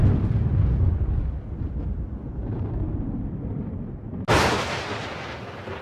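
Two deep booming hits: the first at the very start, with a long rumble that slowly fades, and a second, brighter hit about four seconds in that also fades away.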